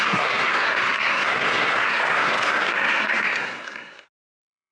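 Lecture-hall audience applauding, a dense crackle of many hands, which cuts off abruptly a little over four seconds in.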